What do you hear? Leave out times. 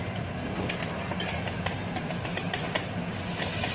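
Metal spatulas clacking and scraping on a teppanyaki flat-top griddle, sharp irregular clicks over the steady sizzle of meat frying in oil.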